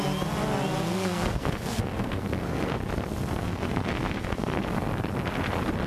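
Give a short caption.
Drone's electric motors and propellers running steadily, heard close up through the camera carried on it, with wind buffeting the microphone.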